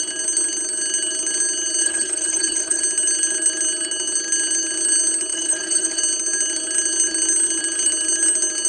Sound effects > Objects / House appliances
A large alarm clock ringing.